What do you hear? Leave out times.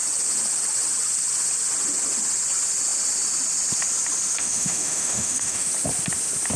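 Cicadas droning, a steady high-pitched shrill.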